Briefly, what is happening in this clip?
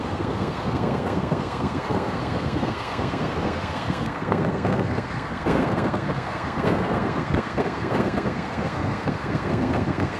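Wind buffeting the microphone: a loud, steady rushing rumble that comes in gusts.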